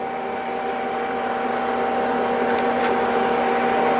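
Steady hum of running machinery: several steady tones over a hiss, slowly growing louder, with a few faint ticks near the middle.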